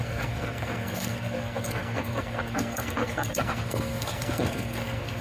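A dog panting close by over a steady low hum, with a few sharp clicks and rustles about three seconds in.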